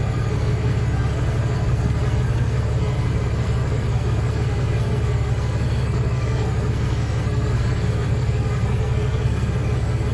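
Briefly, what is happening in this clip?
Vehicle engine idling steadily with a low, even drone.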